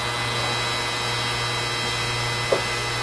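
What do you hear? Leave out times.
A stationary Ichibata Electric Railway electric railcar, with its onboard equipment giving a steady electrical hum and a faint whine.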